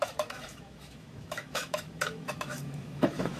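Dishes, pots and cutlery clinking as they are washed at a kitchen sink and set in a dish rack: a quick series of sharp clinks in short runs, the loudest near the end.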